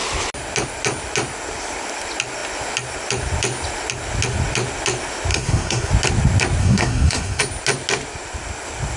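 Hand-tool strikes during construction work: a quick, irregular series of sharp knocks, about three a second, over a low rumble.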